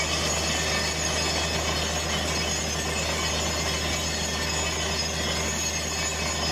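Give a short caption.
Truck-mounted borehole drilling rig running steadily with a deep, even hum, while water sprays out around the drill pipe at the wellhead with a constant rushing hiss.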